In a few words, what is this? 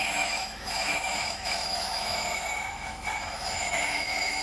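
wood lathe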